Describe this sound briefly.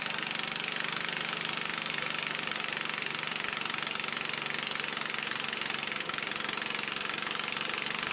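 Modified pulling garden tractor's engine running loud and steady under load as it drags a weight-transfer sled down the dirt track.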